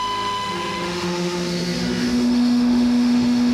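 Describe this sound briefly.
Electric-guitar noise drone, heard from inside a toilet stall: several steady held tones layered over one another, shifting slowly.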